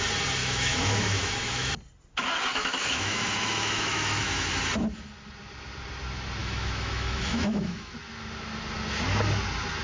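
Ford F-150 4.6L V8 engine running and being revved several times, at first with worn engine mounts and a harsh, rattly noise over the engine sound. After a cut about four and a half seconds in, the same engine is revved on new mounts and sounds much smoother and quieter.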